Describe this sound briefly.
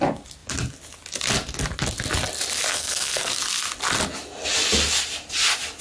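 Hands squeezing and kneading crunchy floam slime packed with tiny foam beads, giving a dense, irregular crackling with louder crunches scattered through.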